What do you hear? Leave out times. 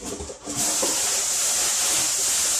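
Loud rustling of cardboard and plastic packaging as frozen burger patties are pulled from their box.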